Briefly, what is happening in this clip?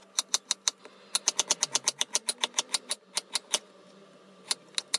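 Chef's knife slicing an onion on a wooden chopping board: a few single knocks.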